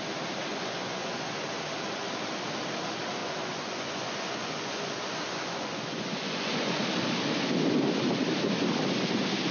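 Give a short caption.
A large waterfall in heavy flow.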